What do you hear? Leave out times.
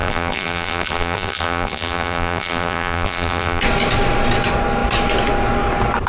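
Sterling silver wire clicking and ticking as a long half-round wire is wrapped by hand in coils around square wires: scattered light clicks.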